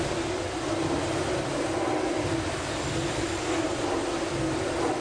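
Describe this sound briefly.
Gimson steam beam engines running steadily.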